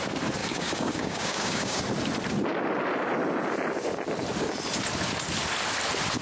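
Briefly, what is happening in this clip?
Wind gusting hard on the microphone aboard a Pearson 36 sailboat under way, with water rushing along the hull beneath it.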